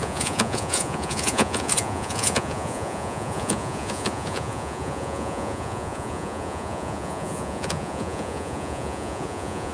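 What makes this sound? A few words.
push cable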